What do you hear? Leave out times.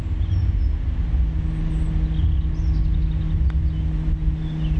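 Wind buffeting the microphone, a heavy low rumble, with faint bird chirps.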